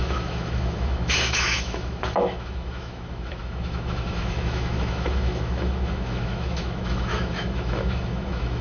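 One short hiss of canned smoke-detector test aerosol (Smoke Sabre) sprayed into a cap held over the detector, lasting about half a second and starting about a second in, followed by a light knock. A steady low hum runs underneath.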